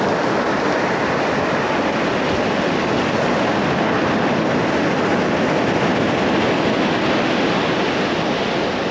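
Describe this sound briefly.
Ocean surf breaking and washing up a sand-and-pebble beach.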